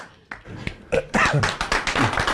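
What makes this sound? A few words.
clapping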